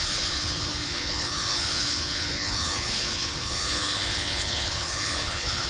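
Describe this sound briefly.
Electric dog hair trimmer buzzing steadily as its blades run through a golden retriever's thick coat.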